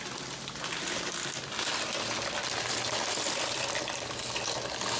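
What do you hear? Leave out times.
Dry penne pasta poured from a crinkling plastic bag into a pot of boiling water.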